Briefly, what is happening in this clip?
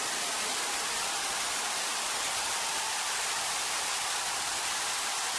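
A steady, even hiss of noise that holds throughout, with no distinct knocks or voices standing out.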